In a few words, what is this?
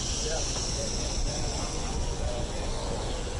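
insect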